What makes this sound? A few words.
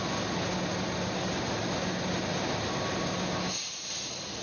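train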